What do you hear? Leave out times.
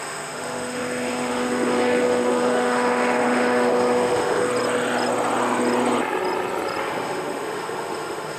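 A large military drone's propeller engine passing overhead.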